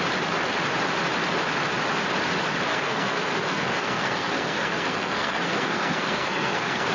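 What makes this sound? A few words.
noise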